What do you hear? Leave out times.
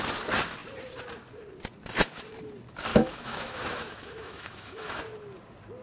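Bushes and weeds rustling in irregular swells that rise and fall, with a few sharp twig-like snaps.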